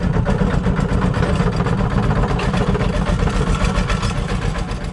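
Single-cylinder diesel engine of a Thai 'E-taek' two-wheel walking tractor running at a steady pace while it pulls a passenger trailer, heard from the trailer close behind it. The engine's rapid, even firing stays loud and eases a little near the end.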